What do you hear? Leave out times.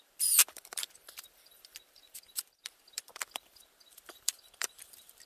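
Wooden boards and stakes being handled and fitted together while a sawhorse is built: scattered knocks, taps and clicks.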